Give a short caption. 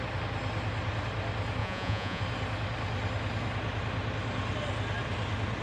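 Heavy-equipment diesel engine idling steadily.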